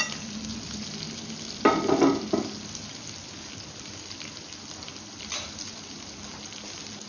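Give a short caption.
A metal spoon scrapes and clicks against a plate and wok as shredded boiled chicken is tipped into the hot oil.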